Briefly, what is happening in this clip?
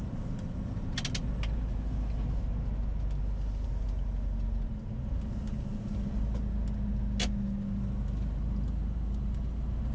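A Mercedes-Benz Arocs truck's six-cylinder diesel engine, heard from the cab while driving: a steady low drone that drops away briefly several times, with a few sharp clicks.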